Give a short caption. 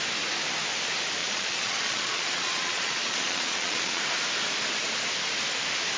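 Steady rush of falling water.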